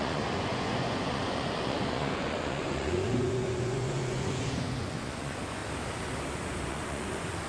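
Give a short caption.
Motorboat under way on a river: a steady engine note under a dense rush of water and wind noise.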